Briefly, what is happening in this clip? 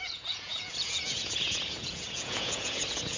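A flock of parrots chattering.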